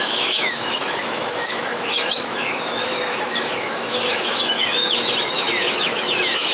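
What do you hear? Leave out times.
Small songbirds chirping and calling on and off, many short quick downward-sweeping chirps, over a faint steady hum.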